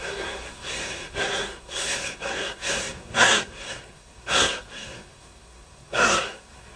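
A person breathing hard in quick gasps, about two a second, then slowing to a few separate breaths, with a last sharp one near the end.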